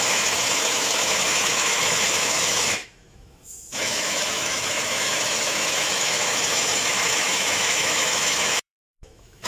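Small electric grinder's motor running with a high whine as it grinds roasted eggshells into powder. It is run in two bursts, stopping for about a second a little over two and a half seconds in, then starting again and cutting off near the end. It is pulsed rather than run steadily so the grinder is not damaged.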